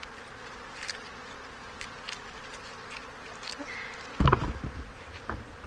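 Honey bees buzzing steadily around an open hive, with faint scattered clicks, and a louder, low-pitched burst of noise about four and a half seconds in.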